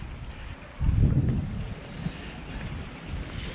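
Wind buffeting the microphone with a low rumble, and a stronger gust a little over half a second in.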